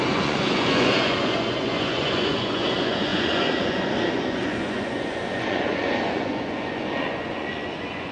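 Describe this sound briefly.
Boeing 767 jet engines on landing approach, passing overhead.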